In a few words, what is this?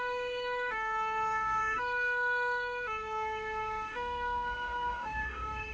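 siren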